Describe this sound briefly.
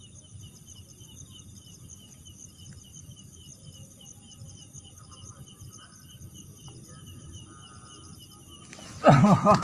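A night chorus of crickets and other insects, several steady high trills with one fast pulsing trill standing out, over faint rustling in the grass.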